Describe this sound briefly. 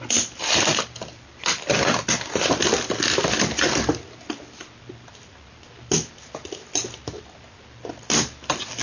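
Plastic and cardboard doll packaging being handled and pulled apart: crinkling and crackling in irregular bursts, with sharp clicks and quiet gaps between.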